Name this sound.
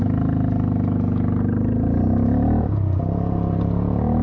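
quad engine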